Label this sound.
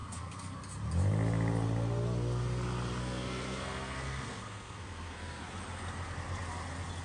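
vehicle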